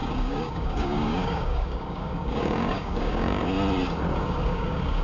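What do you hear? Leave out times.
KTM EXC enduro motorcycle engine running under way, its revs rising and falling repeatedly as the bike is ridden over a dirt track.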